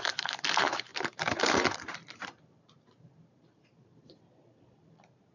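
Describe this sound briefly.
An O-Pee-Chee Platinum hockey card foil pack being torn open by hand.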